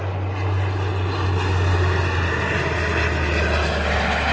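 Model Concorde jet flying low past, its engine noise a rushing sound that grows steadily louder as it approaches. A thin high whine sits on top of the rush and slowly falls in pitch as the model passes.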